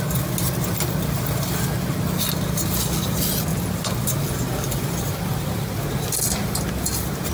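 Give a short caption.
Scattered light clicks and scrapes, a young rose-ringed parakeet's beak and claws on a painted metal frame, over a steady low hum.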